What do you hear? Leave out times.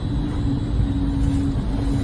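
Steady low background rumble with a faint hum and no distinct events.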